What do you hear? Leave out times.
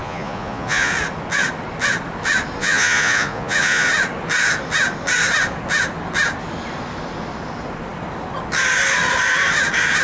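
Several crows cawing in a racket of fast, repeated caws: two long runs with a short break between.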